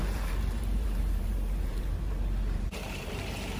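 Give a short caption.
Wind rumbling on the microphone over a steady low hum.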